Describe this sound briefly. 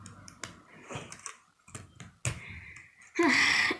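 K'nex plastic rods and connectors clicking as they are snapped and pressed together: a handful of separate sharp clicks.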